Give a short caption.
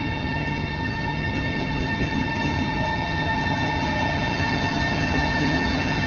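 Electric train accelerating.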